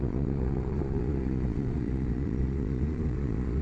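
Motorcycle engine running at a steady cruise, heard from on the bike with a low rumble of engine, wind and road noise; the engine note wavers only slightly.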